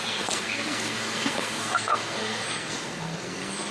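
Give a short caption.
Chicken pecking maggots off asphalt.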